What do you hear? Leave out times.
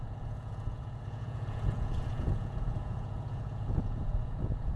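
A tractor engine runs steadily at a low, even speed, with wind buffeting the microphone in rough gusts throughout.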